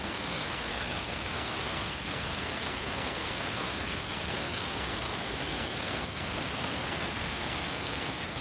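Steady hiss with a thin high-pitched whine and faint ticks about every two seconds: the background noise of the recording.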